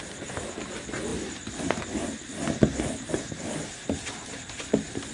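A duster wiping a whiteboard: faint, irregular rubbing strokes, with a few light knocks about one and a half, two and a half and four and a half seconds in.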